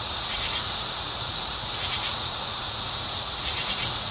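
Night insects chirping high-pitched in short trilled bursts, one about every second and a half to two seconds.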